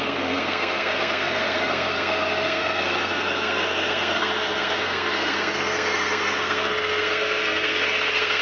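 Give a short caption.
Tata Hitachi hydraulic excavator's diesel engine running steadily under working load close by, as the machine digs and swings its bucket.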